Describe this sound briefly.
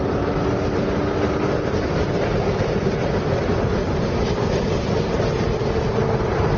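Porsche's engine heard from inside the cabin at racing speed over steady road and wind noise.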